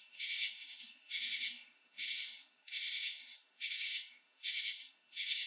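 Katydid calling, a dry, raspy, high-pitched rasp repeated a little more than once a second. Each call is a short train of several quick pulses.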